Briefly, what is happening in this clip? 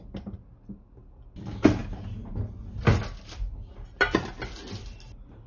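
Ceramic plates being moved, set down and slid on a kitchen countertop.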